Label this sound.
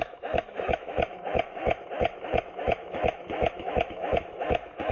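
music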